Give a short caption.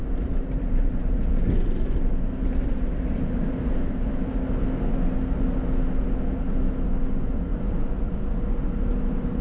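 Škoda 27Tr trolleybus on the move: a low rumble of road and body noise with a steady electric whine from its traction and auxiliary equipment.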